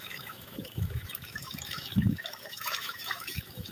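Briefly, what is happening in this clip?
Water running from a metal pipe into a plastic bottle held under the stream, filling it, with splashing into the mud below.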